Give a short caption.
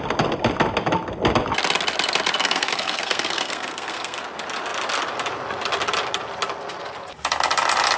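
Dozens of plastic balls rolling and clattering down perforated pegboard ramps, a dense, rapid rattle of knocks against the boards and against each other. The clatter changes abruptly a few times.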